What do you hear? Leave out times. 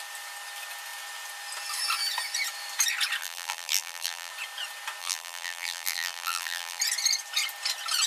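Spoons and forks clicking and scraping on plates during a meal, in many short sharp clicks and squeaks, over a faint steady tone.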